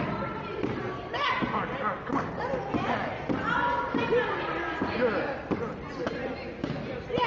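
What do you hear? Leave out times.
Repeated, irregular thuds of fists punching a padded vinyl strike shield, over the chatter of children's voices.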